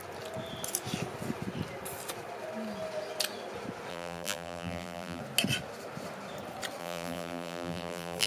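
Eating sounds: a mouthful of leafy greens chewed, with sharp clicks of a metal spoon against a dish every second or so.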